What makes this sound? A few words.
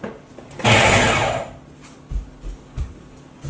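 blender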